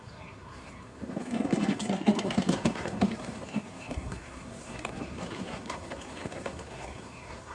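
Wheels of an unpowered push lawn mower rattling and crunching over asphalt strewn with dry seeds, loudest for about two seconds starting a second in, then quieter as it rolls onto grass. Small birds chirp throughout.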